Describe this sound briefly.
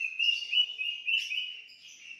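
Caged sooty-headed bulbul (kutilang) singing.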